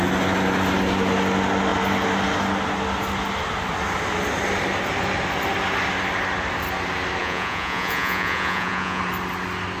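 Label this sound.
engine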